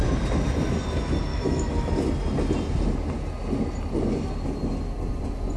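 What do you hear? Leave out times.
Diesel locomotives rumbling as they pull along the track, with faint thin high whines that slowly fall in pitch.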